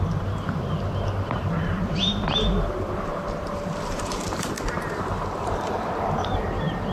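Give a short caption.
Woodland birds calling: a small bird repeats short, high chirps.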